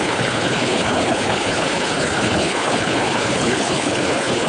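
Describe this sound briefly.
Small rocky cascade in a mountain brook, white water rushing steadily over the rocks.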